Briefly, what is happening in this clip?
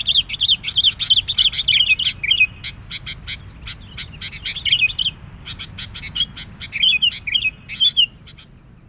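Sooty-headed bulbuls (kutilang) calling in noisy, excited bursts of quick chirping phrases, the agitated call used as a lure for wild bulbuls.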